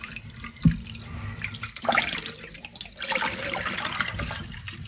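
Tap water running into a bowl of red lentils and mung dal being rinsed in a stainless steel sink, with splashing as the water is swirled and tipped out of the bowl. A single dull knock about a second in.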